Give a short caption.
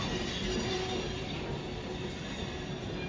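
Freight train rolling slowly around a curve: a steady rumble of wheels on rail, with a thin steady squeal of wheel flanges against the curved track.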